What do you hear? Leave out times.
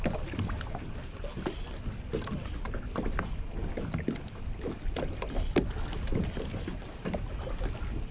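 Harbour water lapping and slapping against small moored boats and the quay, with many small irregular knocks and splashes over a steady low rumble.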